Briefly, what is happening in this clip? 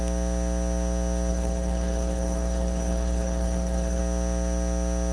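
Steady electrical hum with a stack of many even overtones, unchanging throughout.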